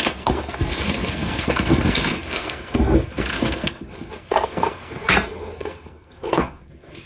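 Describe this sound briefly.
Cardboard shipping box being opened by hand: a utility knife slitting the packing tape along the seam, the flaps pulled open, and crumpled kraft packing paper rustling and crinkling. Irregular scraping and rustling with several sharp clicks and knocks of cardboard.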